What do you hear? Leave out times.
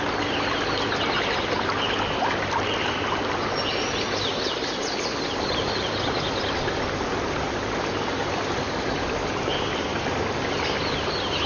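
Steady rushing background noise, with small birds chirping in short bursts several times and an occasional light click.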